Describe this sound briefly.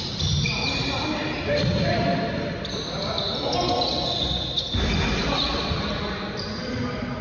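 A basketball dribbling on an indoor court, repeated bounces echoing in a large sports hall, with rubber-soled shoes squeaking on the floor as players run.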